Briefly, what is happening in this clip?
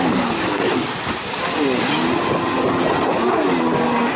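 A Kawasaki stand-up jet ski's two-stroke engine revving, its pitch swooping down and up several times as it throttles through tight turns, with water spray hissing underneath.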